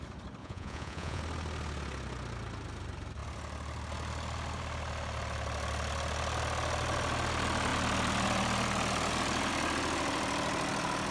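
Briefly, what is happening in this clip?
Same 603 4WD tractor's three-cylinder diesel engine running while pushing a fishing boat and driving on sand.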